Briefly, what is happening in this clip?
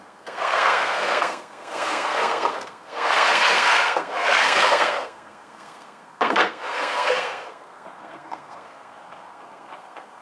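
Hand work on a plywood saw table: many sharp clicks and knocks of wooden and metal parts being handled.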